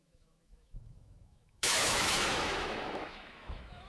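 A sudden, very loud blast of heavy weapons fire about two seconds in, overloading the recording and fading over about a second and a half, followed by a short thump near the end.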